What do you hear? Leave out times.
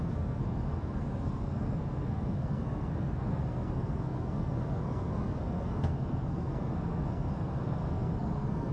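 Steady engine and airflow noise inside the passenger cabin of an Embraer ERJ-145 regional jet, whose two Rolls-Royce AE 3007 turbofans sit at the tail, with a constant low hum underneath.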